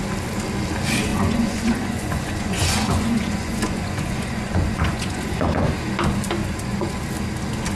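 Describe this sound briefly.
Boiled rice being tipped from a steel pot into a steel saucepan of simmering meat and carrots and stirred in with a wooden spoon: faint soft patter and scraping, with a few sharp knocks against the pan.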